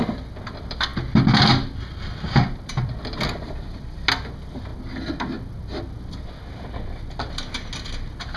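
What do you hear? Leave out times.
Irregular knocks, clicks and scrapes of a plastic intake manifold being worked loose and lifted off a 4.7-litre V8, bumping against hoses and engine-bay parts.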